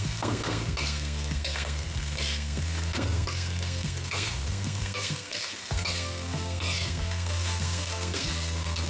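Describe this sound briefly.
Fried rice sizzling in a dark steel wok while a metal wok spatula stirs and tosses it, scraping and clacking against the pan many times.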